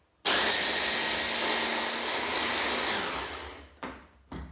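Stick blender on a chopper bowl attachment runs for about three seconds, puréeing spinach leaves with water; it starts abruptly and then winds down. Two short knocks follow near the end.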